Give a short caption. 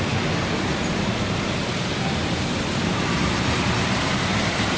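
Steady city street traffic noise: a constant low rumble and hiss of passing vehicles.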